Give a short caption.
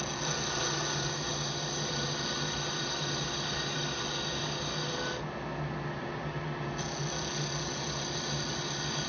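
Wood lathe spinning a red eucalyptus handle blank while a hand-held turning chisel cuts it: a steady scraping hiss of shavings being peeled off over the lathe's motor hum. The cutting sound drops out briefly a few times as the tool comes off the wood.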